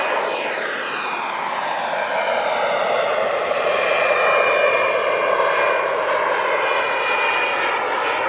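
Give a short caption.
Small model jet turbine (REN54 Mark 4) of an RC F-16 at power through takeoff and climb-out: a high whine over a broad rushing noise.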